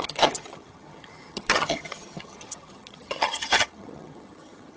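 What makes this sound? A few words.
dust cover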